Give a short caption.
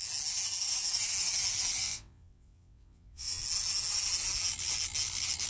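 Multiplier fishing reel ratcheting while a hooked fish is played.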